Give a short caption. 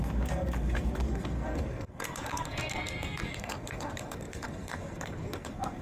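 Voices of onlookers talking, no clear words, over a steady run of sharp clicks and taps.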